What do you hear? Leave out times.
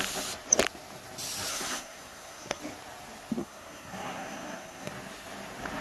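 Carpet extraction wand hissing as it sprays and sucks up water in repeated strokes.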